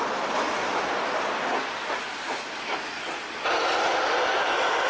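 Passenger coaches of a steam train rolling, with a few clicks of wheels over rail joints. About two-thirds in, a loud steady hiss starts suddenly as the steam locomotive ahead blows steam out to the side.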